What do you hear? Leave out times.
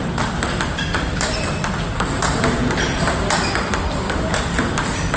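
Table tennis ball in a fast forehand rally.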